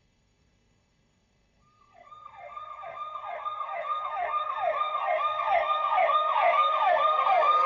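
Emergency vehicle siren fading in from silence about two and a half seconds in. It is a fast, repeating falling wail, about two cycles a second, growing steadily louder.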